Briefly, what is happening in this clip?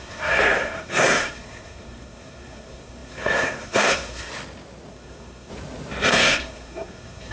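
A woman crying.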